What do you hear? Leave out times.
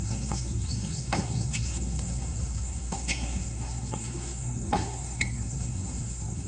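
Tennis rally.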